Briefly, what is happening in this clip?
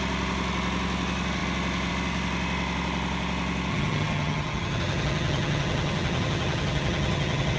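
John Deere 4520's six-cylinder diesel engine idling steadily.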